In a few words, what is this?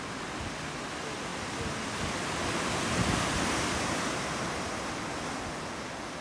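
ocean surf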